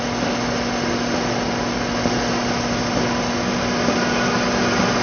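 RMT S-FAB PDM 17-24 double miter bandsaw running, its blade cutting down through a workpiece as the bow feeds: a steady mechanical hum with a constant low tone.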